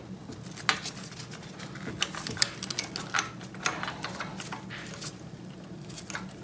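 Scattered light clicks and taps of metal carburettor parts being handled as a throttle slide and needle are worked down into an Amal carburettor body, over a low steady hum.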